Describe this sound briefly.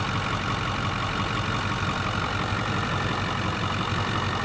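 Ford 6.4L Power Stroke V8 turbo diesel running at a steady idle, heard close up in the open engine bay.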